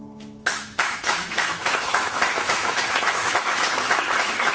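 A guitar's final chord rings and fades. About half a second in, an audience breaks into applause, which goes on steadily.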